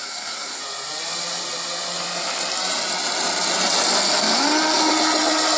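Electric motors and propellers of a six-motor Graupner Gigant RC model plane on a 3-cell LiPo, throttled up for its takeoff run. The whine builds steadily, rises in pitch about four and a half seconds in and is loudest near the end.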